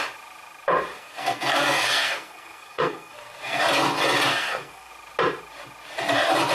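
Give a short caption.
Hand plane taking light cuts along the bevelled edge of a wooden board.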